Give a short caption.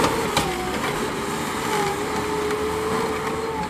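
JCB backhoe loader's diesel engine working hard as the front bucket pushes loose sand.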